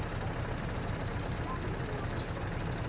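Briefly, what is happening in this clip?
Siemens C651 MRT train heard from inside a carriage while running.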